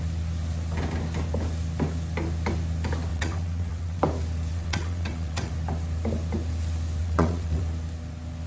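Wooden spatula stirring shredded cabbage and carrot in a wok, with irregular taps and scrapes against the pan over a light sizzle of frying, and a louder knock about three-quarters of the way through. A steady low hum runs underneath.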